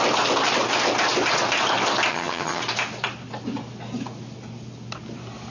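Audience applauding at the end of a lecture, a dense patter of many hands clapping that thins out and dies away about three seconds in, leaving a few scattered claps.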